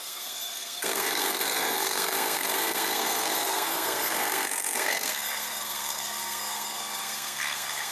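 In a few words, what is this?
3D printer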